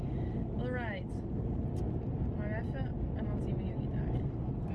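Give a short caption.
Steady low road and engine rumble inside a moving car's cabin, with a person's voice speaking briefly now and then over it.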